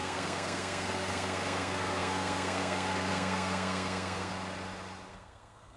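Motorboat cruising past: a steady engine drone with the rush of its wake, swelling a little as it goes by and then cutting off about five and a half seconds in.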